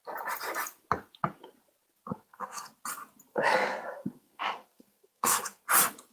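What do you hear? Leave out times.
Soft pastel stick scratching across sanded Pastelmat paper.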